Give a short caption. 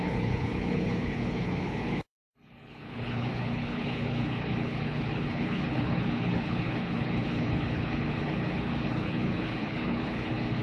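Steady drone of a container ship under way, heard from its deck: a low machinery and ventilation hum under a broad rush of air.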